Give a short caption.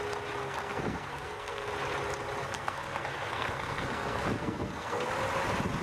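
Mack E7 12-litre inline-six diesel of a 2005 Mack CHN613 semi tractor running as the truck drives, its engine pitch rising and falling.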